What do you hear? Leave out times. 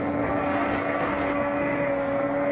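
Diesel engine of a road train prime mover hauling multiple loaded trailers, pulling away and passing close by under load, with a rising hiss of tyres and air as it nears.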